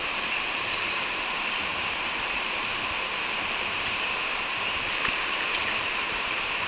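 Turbulent river water rushing steadily, with a few short low bumps near the end.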